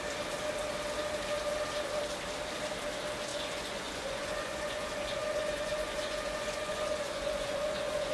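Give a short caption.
Steady rain falling.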